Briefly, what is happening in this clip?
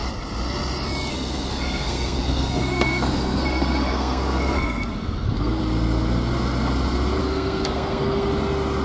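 Hidromek backhoe loader's diesel engine running steadily while working in deep snow.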